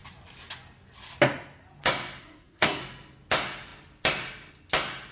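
Hammer blows on the front steering knuckle of a Nissan D21 Hardbody while removing the upper ball joint: six heavy metal-on-metal strikes, evenly spaced about three-quarters of a second apart, each ringing briefly, with a few light clicks before them.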